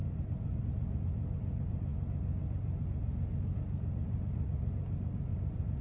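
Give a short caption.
Interior ride sound of an Isuzu U-LV diesel city bus with a Fuji Heavy Industries 7E body while driving: a steady low engine rumble with road noise.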